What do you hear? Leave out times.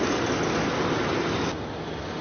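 Crane truck's diesel engine running steadily.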